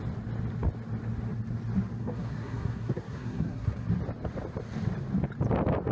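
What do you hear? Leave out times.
Speedboat's outboard motor running with a steady drone, wind buffeting the microphone.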